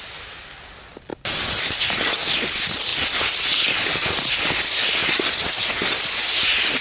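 Loud, steady rushing hiss of skis gliding fast on a snow track, with fine scraping crackle in it. It starts abruptly about a second in, after a quieter stretch of faint snow hiss.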